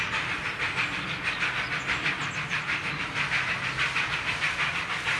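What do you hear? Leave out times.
Narrow-gauge 298-class steam tank locomotive working hard, with a fast, steady rhythm of exhaust chuffs over the hiss of steam and the wheels running on the rails.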